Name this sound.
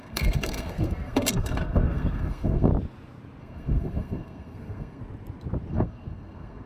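handling noise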